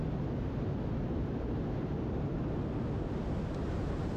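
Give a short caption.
White water of a mountain river rushing through a narrow rock gorge, a loud, steady rush of water.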